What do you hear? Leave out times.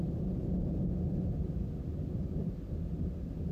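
Thunder from a severe thunderstorm: a deep, continuous rolling rumble that swells and eases without a break.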